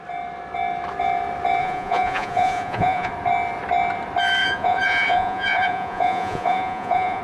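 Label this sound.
crossing bell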